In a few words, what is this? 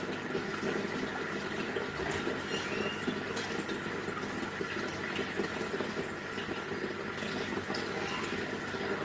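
aquarium bubbler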